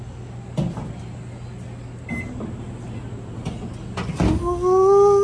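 ZLINE drawer microwave running with its replacement magnetron, a steady low hum. About three-quarters of the way through there is a sharp clack, followed by a man's drawn-out, slightly rising "ooh" lasting about a second.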